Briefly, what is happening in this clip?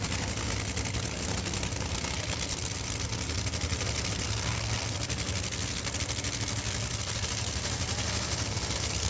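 Nitro Funny Cars' supercharged, nitromethane-burning V8 engines running loudly and steadily at low speed, as the cars are backed up to the starting line after their burnouts.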